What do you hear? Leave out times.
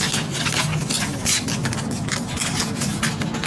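Paper rustling and crinkling as a receipt and a card are handled, a string of short crisp rustles and taps, with a faint steady hum underneath.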